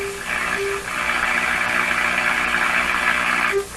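Hallicrafters S-38 tube receiver's speaker giving steady shortwave hiss over a low hum as a signal generator is swept upward in frequency. The generator's steady test tone comes through briefly twice in the first second, and again just before the end as the sweep reaches the receiver's image response near 4.9 MHz.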